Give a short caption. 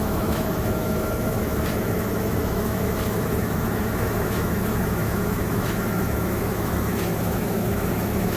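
New Holland CR8.90 combine harvester running steadily at work cutting wheat, a deep, even machine drone with a faint high whine that comes and goes.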